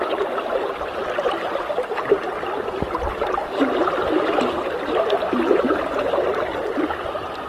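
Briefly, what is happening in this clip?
River current gurgling and rippling steadily, a continuous babble of moving water.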